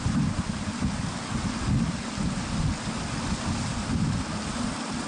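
Wind buffeting the camera's microphone in uneven low gusts over a steady rushing hiss of river water.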